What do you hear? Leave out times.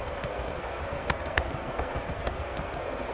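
Computer keyboard keys being typed: a dozen or so irregular clicks over a steady low hum and hiss.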